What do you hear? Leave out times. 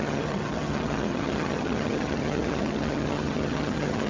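CAF 2000-series metro train pulling into an underground station: loud steady rumble of wheels on rail with a low hum throughout.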